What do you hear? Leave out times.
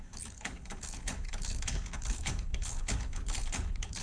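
Hand ratchet clicking rapidly as it is swung back and forth to slowly loosen a stubborn, WD-40-soaked shifter peg bolt on a Harley-Davidson Sportster.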